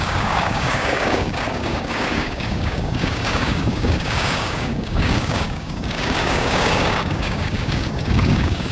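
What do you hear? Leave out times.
Wind rushing over a helmet- or body-mounted action-camera microphone during a fast ski descent.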